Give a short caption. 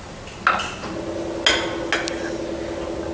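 A spoon clinking lightly against a serving dish a few times as curd is spooned over the vadas.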